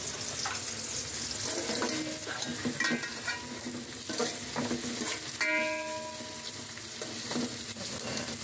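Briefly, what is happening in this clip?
Ginger strips, onion and garlic sizzling in oil in a stainless steel pot, being sautéed. A metal spoon stirs them, scraping and knocking against the pot again and again, some strokes leaving a short metallic ring.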